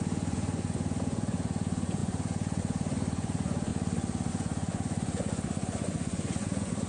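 Bajaj Pulsar 200 motorcycle's single-cylinder engine running steadily as the bike is ridden slowly, a fast, even pulsing note.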